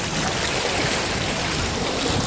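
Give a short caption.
Sea waves washing against concrete breakwater tetrapods.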